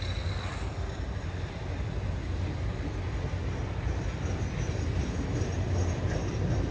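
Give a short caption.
Norfolk Southern freight train rolling past: a steady low rumble of steel wheels on rail as its gondola cars go by.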